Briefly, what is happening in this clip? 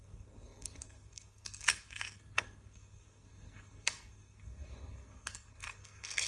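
Thin screwdriver prying at the glued seam of a small plastic card-shaped device: scattered scrapes, clicks and crackles as the glue gives.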